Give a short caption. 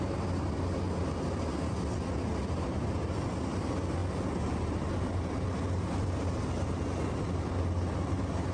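Caterpillar 6015B hydraulic mining excavator running under load as it works, a loud, steady deep drone of engine and hydraulics.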